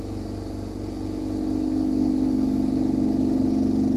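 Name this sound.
motor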